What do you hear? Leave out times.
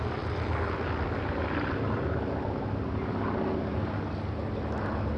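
Grumman F8F Bearcat's Pratt & Whitney R-2800 radial engine and propeller running at high power in a display flypast.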